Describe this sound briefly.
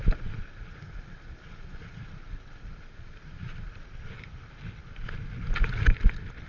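Giant mountain bike riding fast down a rough dirt trail.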